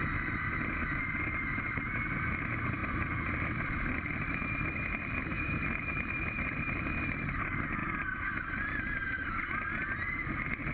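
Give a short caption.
Small robot's electric drive motors and gears whining as it drives, the pitch rising and falling with its speed, over a rough rumble of wheels and vibration from the floor.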